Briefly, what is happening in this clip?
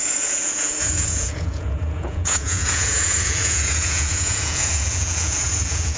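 Dry-steam cleaner wand hissing as steam is sprayed onto a car's hood.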